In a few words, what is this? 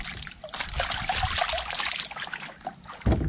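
wading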